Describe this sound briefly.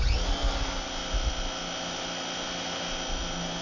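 Small electric pressure washer (HOMDOX 2000/2600 psi) in use.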